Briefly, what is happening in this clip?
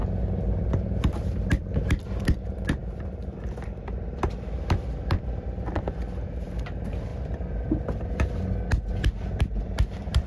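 Fishing boat's engine running steadily beneath repeated sharp knocks and scrapes from a puffer fish being cut up and pounded.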